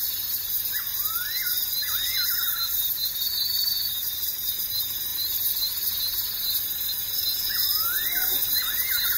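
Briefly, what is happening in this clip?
Night-time African bush ambience: a steady high insect chorus.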